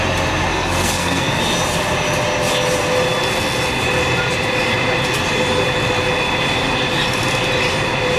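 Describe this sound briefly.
JR West 207 series 1000-subseries electric train with Toshiba GTO inverters, running and heard from inside the car.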